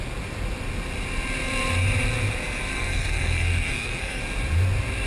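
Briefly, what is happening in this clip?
Small electric RC helicopter, an Align T-Rex 250 in a Hughes 500E scale body, whining faintly as it flies.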